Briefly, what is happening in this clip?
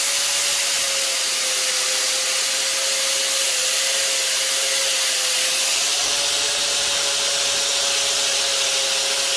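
Electric angle grinder running with its wheel against the steel hammer head, cleaning off rust.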